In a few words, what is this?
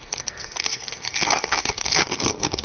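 foil wrapper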